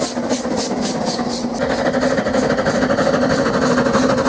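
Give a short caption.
Steam locomotives running, a fast, even beat of exhaust chuffs.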